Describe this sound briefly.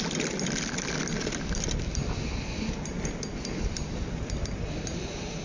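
Hooked rainbow trout splashing at the surface as it is reeled to the bank and lifted out of the water, with rustling handling noise as it is landed.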